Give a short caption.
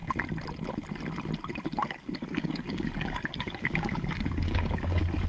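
Scuba diver's regulator breathing heard underwater.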